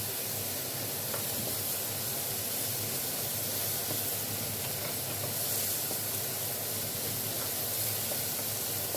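Cabbage, carrots and ground meat sizzling steadily in hot oil in a nonstick wok while a wooden spatula stirs and tosses them, with faint scrapes of the spatula on the pan. A low steady hum runs underneath.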